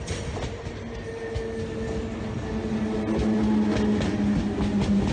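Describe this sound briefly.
SNCF Z 6400 suburban electric multiple unit approaching and passing close by, growing louder throughout. A steady, slightly falling whine comes first.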